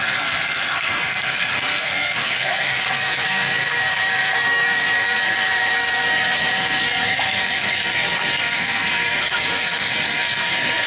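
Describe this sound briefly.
Miniature model water pump running: its small motor gives a steady whine, with water pouring from the outlet pipe onto the soil.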